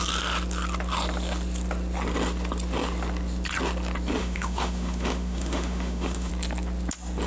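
Close-up crunching and chewing of a crispy breaded onion ring, bitten at the start and then chewed with many irregular crackly crunches. A steady low hum runs underneath, and a single sharp click comes near the end.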